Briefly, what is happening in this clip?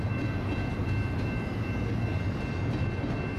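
BNSF double-stack intermodal container train rolling past at steady speed: a continuous loud rumble of steel wheels on rail with rapid clicking, and a thin steady high whine over it.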